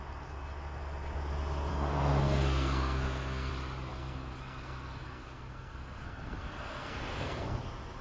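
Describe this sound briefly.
Cars passing by on the road.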